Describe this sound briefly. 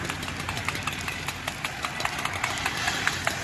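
Fire engine's diesel engine running steadily, with the crackling of a burning car.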